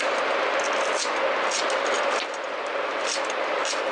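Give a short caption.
Small folding knife peeling and cutting a garlic clove on a wooden board, giving irregular clusters of light clicks and taps as the blade meets the wood, over a steady hiss.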